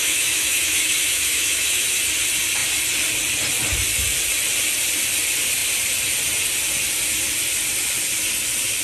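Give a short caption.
BMX rear wheels with planetary-clutch freecoaster hubs spinning freely, their clutch mechanisms making a steady, fine, high freewheel buzz.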